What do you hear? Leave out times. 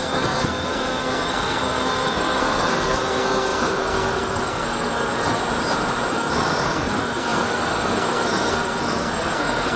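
Electric motor and propeller of an AXN Floater Jet RC foam plane, heard from a camera on its nose.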